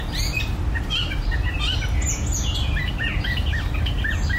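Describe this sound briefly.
Several birds chirping and calling, many short high chirps overlapping one another, over a low steady rumble.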